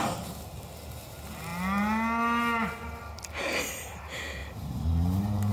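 Cattle mooing twice: a higher call that rises and falls, lasting about a second, starts about one and a half seconds in. A lower, deeper moo follows about four and a half seconds in.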